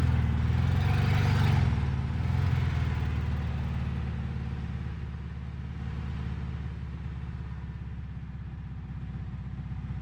Sound effects > Vehicles
PORSCHE 912 engine sound after 9 years of restauration (imperfect)
A field-recording of a Porsche 912 after 9 years of restauration, recorded with an Audio-Technica AT2020 into Ableton, windy day (wind-pops @ 0:04 , 0:09-0:10)
912, Engine, oldtimer, Porsche, raw, restauration